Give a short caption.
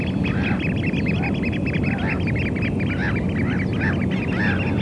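Wild birds calling over a steady low background rumble.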